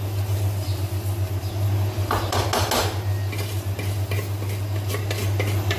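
Metal kitchen utensils and cookware clinking and knocking, a quick cluster of about four clinks roughly two and a half seconds in and a few fainter ones later, over a steady low hum.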